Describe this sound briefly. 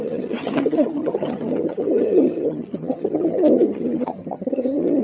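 Several domestic pigeons cooing, their low, throaty coos overlapping almost without pause.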